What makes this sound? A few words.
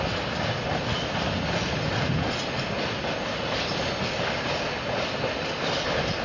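freight train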